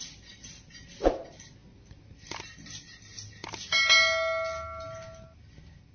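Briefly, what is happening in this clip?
Fish scales being scraped off against the blade of a boti, a fixed curved Bengali fish-cutting blade, in quick rasping strokes.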